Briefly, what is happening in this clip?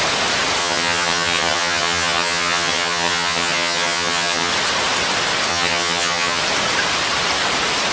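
Steady rain falling: an even, continuous hiss with no single drops, thunder or other events standing out.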